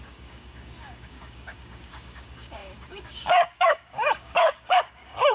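Border collie barking six times in quick succession, sharp high barks over about two seconds starting about three and a half seconds in, the third bark weaker than the rest.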